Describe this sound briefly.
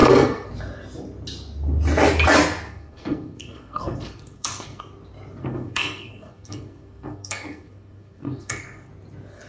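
Close-up eating sounds of people eating starch with okra soup by hand.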